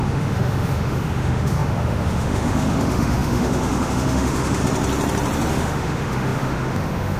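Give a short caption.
A car engine idling steadily with a low, even hum.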